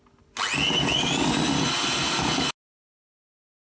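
Electric hand mixer switched on about half a second in, its motor whine rising as it speeds up, then running steadily with its beaters whisking chickpea water and sugar in a glass bowl. The sound cuts off suddenly after about two seconds.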